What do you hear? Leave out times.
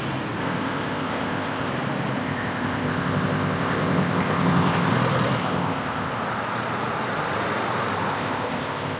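A motor vehicle drives past on a street.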